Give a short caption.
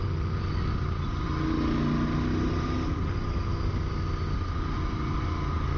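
Royal Enfield Interceptor 650 parallel-twin engine running hard on the open road.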